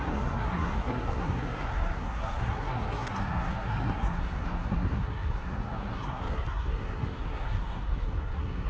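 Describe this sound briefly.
City street traffic heard from a moving bicycle, with a heavy, steady low rumble.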